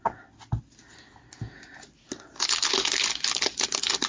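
Foil Pokémon booster pack wrapper being torn open by hand, crinkling and ripping loudly from a little past halfway, after a few light clicks and taps.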